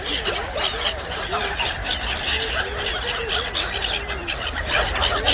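Gulls, ducks and geese calling over one another in a dense, continuous chorus of short cries.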